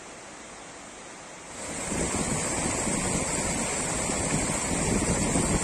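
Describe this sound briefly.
A faint steady hiss.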